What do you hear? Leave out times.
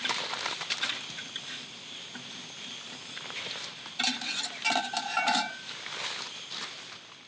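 Camping gear being handled and set out on a table.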